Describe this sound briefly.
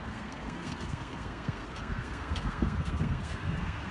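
Steady rush of river water with wind buffeting the microphone in gusts, and road traffic on the bridge overhead.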